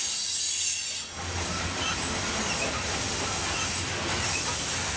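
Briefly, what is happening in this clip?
Loaded coal hopper cars of a long freight train rolling past: a steady rumble and clatter of steel wheels on rail, with a high-pitched wheel squeal held over it.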